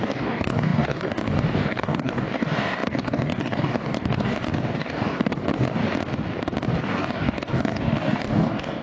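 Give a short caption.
Fireworks going off in a rapid, dense barrage of bursts and crackling.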